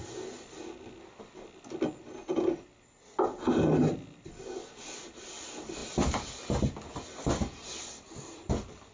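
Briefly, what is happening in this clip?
Hand strokes scraping along a wooden axe handle as it is thinned down.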